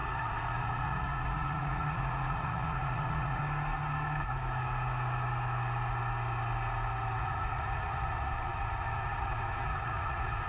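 BMW S1000R's inline four-cylinder engine running steadily on the move, with wind rushing over the microphone. The engine note steps down in pitch once, about four seconds in.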